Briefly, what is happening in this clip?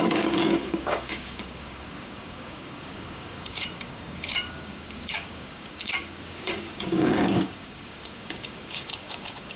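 Handheld rotary tool spinning up and running at high speed with a wire brush wheel polishing a metal figurine.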